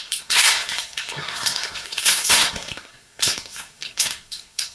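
Crinkling of a foil trading-card pack wrapper being opened, in rustling bursts for about three seconds. After that come a few light clicks and taps as the cards are handled.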